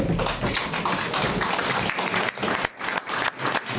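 Audience applauding: many hands clapping irregularly, briefly thinning a little before three seconds in.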